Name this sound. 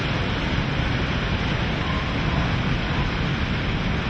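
storm surge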